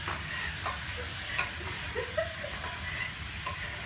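Pork frying in hot oil with onion and garlic, a steady sizzle, while it is stirred with a wooden spoon that knocks and scrapes against the pot now and then. The pork is at the searing stage, before soy sauce and vinegar go in.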